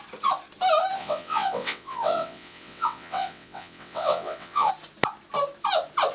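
A litter of six-week-old Labrador puppies whining and yipping for food, many short, high calls overlapping, a few each second.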